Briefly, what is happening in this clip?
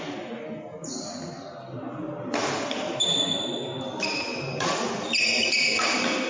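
Badminton rally in a large, echoing hall.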